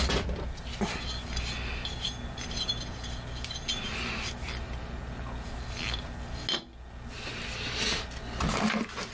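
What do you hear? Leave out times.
Steel bolts, lock washers and nuts clinking against each other and against a pressed-steel idler pulley as they are fitted and tightened into its holes.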